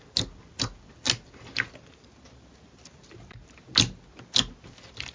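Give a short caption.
Hands working slime.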